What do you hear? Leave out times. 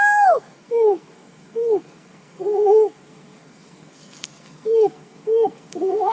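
A child's high voice making wordless hooting, humming-like notes. Two short notes come first.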